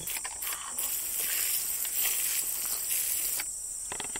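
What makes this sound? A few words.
spray bottle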